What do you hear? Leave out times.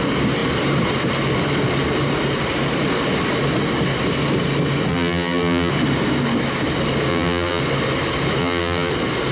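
Diesel freight locomotive passing under power, with a steady engine note over the rumble of the train.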